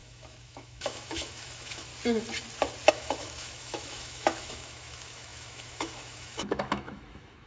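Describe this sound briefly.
Sliced mushrooms sizzling in oil in a nonstick frying pan, with a wooden spatula scraping and tapping against the pan as they are stirred.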